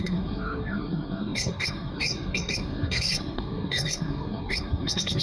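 Lutino rosy-faced lovebirds calling with shrill, high-pitched chirps: a short trill at the start, separate single calls through the middle, then a fast run of rapid chattering chirps near the end.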